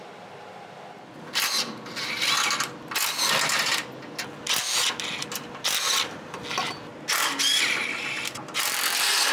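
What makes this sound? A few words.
ratchet wrench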